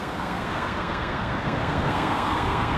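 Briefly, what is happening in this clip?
Road traffic: cars driving past on a street. It fades in from silence and grows steadily louder.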